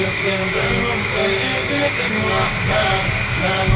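An SUV driving over a sandy desert track: steady engine, tyre and wind noise picked up on its bonnet, with a faint voice underneath.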